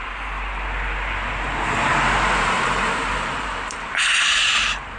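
A man's loud, breathy open-mouthed 'haaah' exhalation, about a second long and starting about four seconds in, his reaction to a swig of ice-cold water. Before it there is a steady soft hiss.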